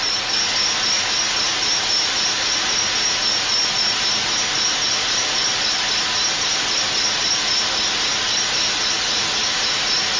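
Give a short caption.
Burgsmüller L5.4 thread whirling head cutting the profile of a metal screw element: the cutting inserts on the spinning whirling ring chip metal from the workpiece in a steady, loud, high-pitched whine over a hiss of cutting.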